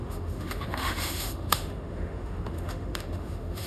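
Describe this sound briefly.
Paper banknotes and a clear plastic zipper pouch being handled, making crinkling rustles and light clicks.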